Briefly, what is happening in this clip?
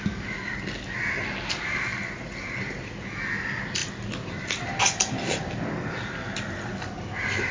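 Close-up eating sounds: wet chewing and lip smacks with sharp little clicks as rice and curry are eaten by hand. Crows caw repeatedly in the background, in runs of several calls.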